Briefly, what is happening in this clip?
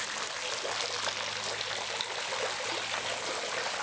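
Steady splashing and running of water pouring into a swimming pool.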